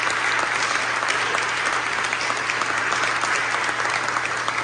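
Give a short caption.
Audience applauding.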